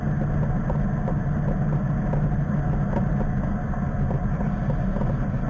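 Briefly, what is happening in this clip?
A motor vehicle's engine running steadily, a loud low drone that holds the same pitch throughout.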